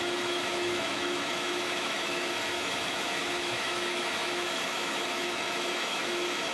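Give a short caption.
Vutek UV-curable wide-format printer running as it prints on a rigid sign board: a loud, steady machine whir with a tone that pulses on and off at an even rate.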